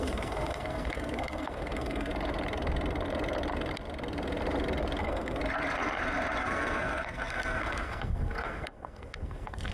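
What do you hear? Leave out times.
Bicycle riding noise picked up by a handlebar-mounted action camera: a steady rumble of tyres rolling over tarmac and block paving, with frequent small rattles and knocks from the bike and camera mount.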